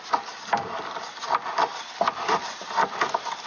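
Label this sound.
knocking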